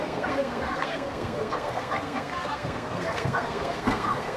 Open Air Bath, Neviges - open Air Bath, Neviges
Saturday evening at the open air bath, Neviges